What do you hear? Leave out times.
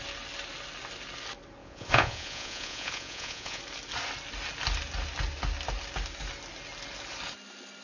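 Rolled egg omelette with ham frying and sizzling in a rectangular nonstick pan, with a spatula tapping and scraping as it presses the roll into shape.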